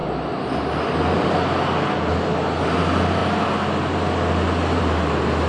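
Tractor's diesel engine running steadily as the tractor drives slowly along, growing a little louder about half a second in.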